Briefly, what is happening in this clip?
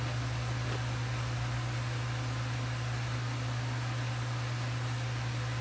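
Electric fan running: a steady low hum under an even hiss, unchanging throughout.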